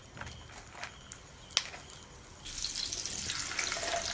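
Sliced hot dogs being put into a frying pan: a single sharp click about halfway through, then frying sizzle that sets in about two-thirds of the way in and keeps going.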